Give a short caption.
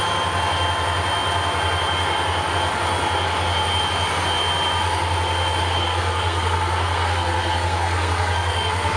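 Reading Blue Mountain & Northern diesel locomotives crossing a steel girder bridge.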